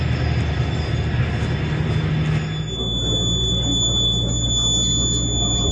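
A vehicle's engine running steadily with a low rumble. About halfway through, a steady high-pitched whine joins it.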